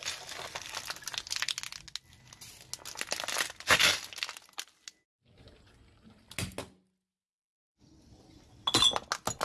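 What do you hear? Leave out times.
A car tyre rolls over and crushes plastic bottles, with a long crackling crunch of the plastic giving way and single sharp cracks.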